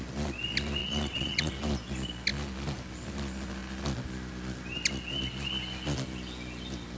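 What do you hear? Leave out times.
Male ruby-throated hummingbird hovering close, its wings humming low and steady.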